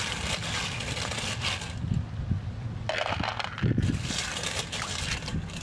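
Small shellfish being rubbed and stirred by hand in a stainless steel bowl, their shells clattering and grinding against each other and the metal in repeated spells.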